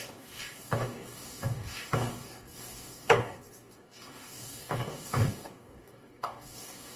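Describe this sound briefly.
Small foam paint roller worked in a plastic paint tray and rolled across a wooden cabinet door: irregular soft knocks and rubbing, a few sharper taps among them.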